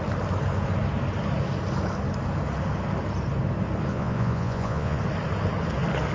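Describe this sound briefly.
Steady low rumble of a large cruise ship's machinery during berthing, with some wind noise on the microphone.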